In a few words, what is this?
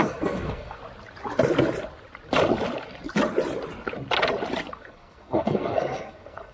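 water splashing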